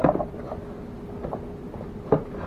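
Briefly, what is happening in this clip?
Cardboard box being handled and its flaps pulled open: a handful of short cardboard scrapes and rustles.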